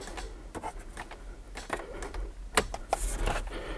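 A few faint, spread-out clicks from a two-step push-button switch being pressed and the relay it works clicking; the switch is touchy and does not latch.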